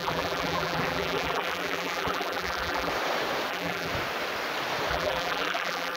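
Ocean surf washing over and around shoreline rocks: a steady wash of small breaking waves.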